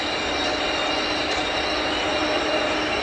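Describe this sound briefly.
ICE train rolling slowly past over station tracks, its wheels squealing steadily in several high tones over the rumble of the cars.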